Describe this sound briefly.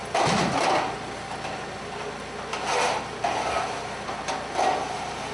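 Metal ladder clanking and rattling as it is stood up against a wall and raised.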